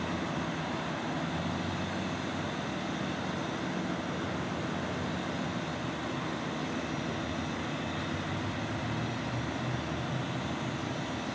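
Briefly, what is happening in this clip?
Emergency vehicles' engines idling on scene, a steady unbroken hum, with a fire engine among them.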